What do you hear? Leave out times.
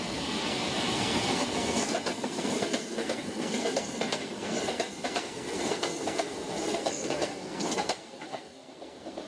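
Electric passenger train passing through the station at speed without stopping.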